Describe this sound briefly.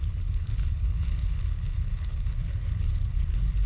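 Steady low rumble of a Sugarloaf Mountain cable car cabin climbing along its cables, with wind buffeting the microphone.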